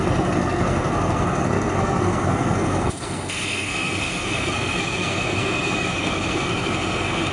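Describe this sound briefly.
Diesel locomotive engine running steadily close by as a passenger train pulls into the station and stops.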